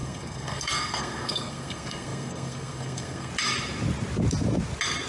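Knife and fork clinking and scraping on a plate while food is cut: a few sharp clinks, the clearest about three and a half and five seconds in.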